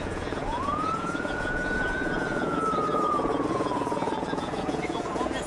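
An emergency vehicle's siren wailing through one slow cycle: it rises sharply about half a second in, then falls gradually over the next several seconds. Beneath it runs a steady low rumble from a helicopter overhead.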